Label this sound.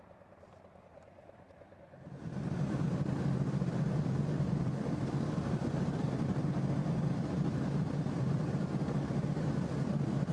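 vehicle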